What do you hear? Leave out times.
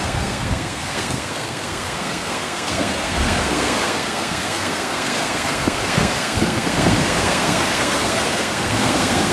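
Ocean surf surging and churning in a narrow rock chasm, with wind buffeting the microphone.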